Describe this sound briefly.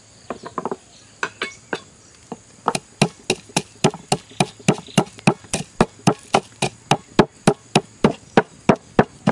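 Cleaver chopping on a wooden block: a few scattered knocks.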